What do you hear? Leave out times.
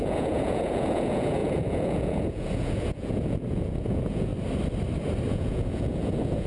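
Airflow buffeting the camera microphone in paraglider flight.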